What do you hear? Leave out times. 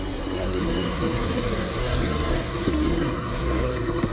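Dirt bike engine revving up and down over and over as the rider rides, the pitch rising and dropping again many times.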